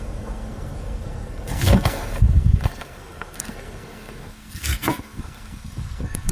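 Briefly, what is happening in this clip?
A large kitchen knife cutting sturgeon on a wooden chopping board. Sawing and scraping strokes through the flesh mix with knocks of the blade on the wood. They come in short clusters with pauses between.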